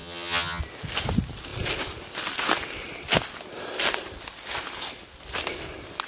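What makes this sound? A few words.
footsteps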